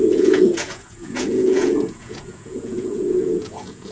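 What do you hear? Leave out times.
Domestic pigeons cooing.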